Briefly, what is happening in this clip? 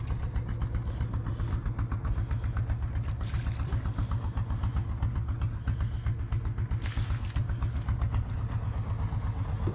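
Small fishing boat's engine running steadily with a fast, even throb, with a few brief rushes of noise over it.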